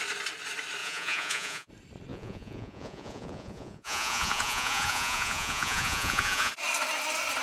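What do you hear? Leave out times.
Small tracked robot running on its electric drive motors and tracks, first climbing steps.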